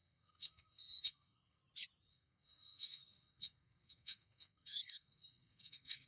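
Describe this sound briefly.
Female olive-backed sunbird calling to draw males.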